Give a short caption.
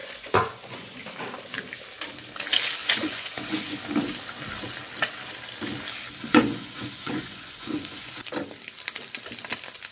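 Eggs sizzling in a non-stick frying pan while a plastic slotted spatula stirs and scrambles them, scraping and tapping against the pan.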